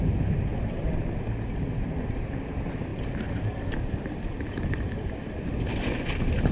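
Wind buffeting the microphone on a moving bicycle, over the swish of its tyres on a wet road. A brighter hiss joins about five and a half seconds in.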